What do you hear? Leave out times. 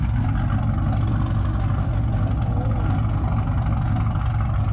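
Pontiac G8 GT's 6.0-litre V8, freshly rebuilt and fitted with a Cam Motion Titan 2 camshaft, idling steadily through longtube headers and a straight-pipe exhaust.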